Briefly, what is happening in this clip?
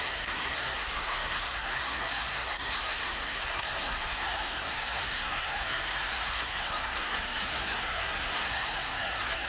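Fountain jets splashing into a shallow pool: a steady rush of falling water.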